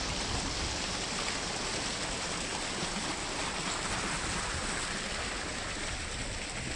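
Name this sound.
water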